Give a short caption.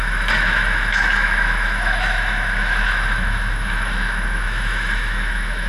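Steady hum and hiss of an indoor ice rink, with faint scattered clicks of sticks and pucks in the distance.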